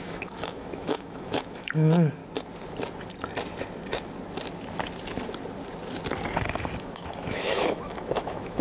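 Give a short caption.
Close-miked eating: crunching and chewing of spicy som tam salad and crisp fresh lettuce, with many small crisp bites and wet mouth sounds and spoon and fork scraping and clinking.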